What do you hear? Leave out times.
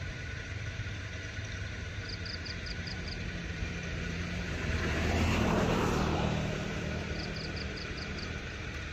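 An engine runs steadily in the background.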